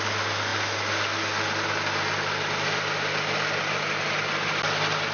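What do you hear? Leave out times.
Engine of a vintage farm tractor running steadily.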